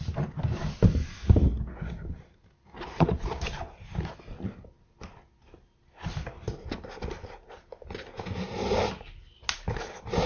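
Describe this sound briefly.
Close-up handling sounds of a sneaker being cleaned.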